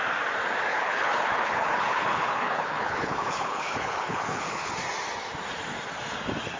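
Twin-turboprop airliner's engines and propellers running on the runway, a steady rushing roar that eases off slightly in the second half.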